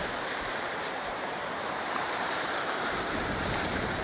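Ocean surf washing onto a sandy beach, a steady rushing hiss, with wind buffeting the microphone; a low rumble from the wind picks up about three seconds in.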